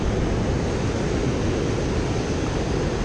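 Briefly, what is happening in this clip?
Steady wind buffeting the microphone over the wash of a fairly rough ocean against the shore.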